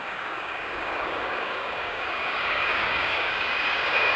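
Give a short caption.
Jet airliner's twin turbofan engines at takeoff thrust as it lifts off and climbs away.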